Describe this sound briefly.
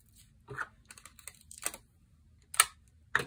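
Hands taping a pipe cleaner star down onto cardstock: scattered short rustles, crinkles and taps of sticky tape and paper.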